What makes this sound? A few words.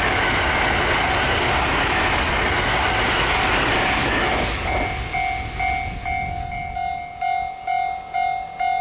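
train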